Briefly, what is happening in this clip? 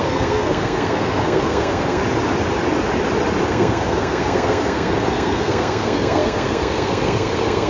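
Niagara Falls: a huge volume of water pouring over the brink and crashing into the river below, heard close up as a steady, unbroken rush.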